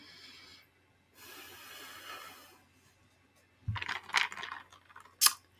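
Ice cubes rattling and clicking in a plastic iced-coffee cup as it is picked up to drink, a cluster of sharp clicks lasting about a second and a half, after a soft hiss earlier on.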